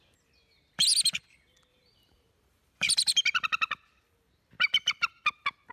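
Juvenile bald eagle giving its classic high-pitched chattering call in three bouts: a short burst about a second in, a fast run of notes falling in pitch around three seconds in, and a slower string of notes near the end.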